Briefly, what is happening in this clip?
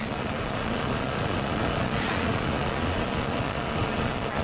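Steady whirring hum of a running convection oven's fan and other bakery machinery.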